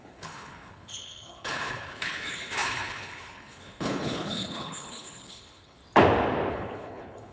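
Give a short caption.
Real tennis rally: the ball struck by racquets and hitting the walls, floor and sloping penthouse roof, each hit a sharp crack that dies away slowly in the long echo of the enclosed court.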